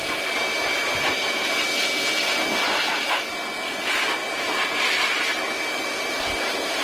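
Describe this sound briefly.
Dog-grooming power dryer blowing air through its hose: a loud, steady rushing with a constant high whine.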